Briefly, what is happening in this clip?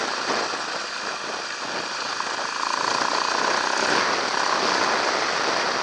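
Motorcycle running along a dirt trail, its engine heard with tyre and wind noise.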